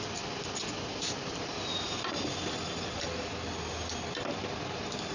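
Eating by hand from a plate: a handful of short, irregularly spaced clicks and smacks from chewing and from fingers picking at the plate, over faint room hiss.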